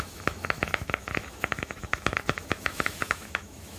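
Quick, irregular crackly clicks of fingernails tapping and scratching on a small plastic cosmetic container, several a second and densest through the middle.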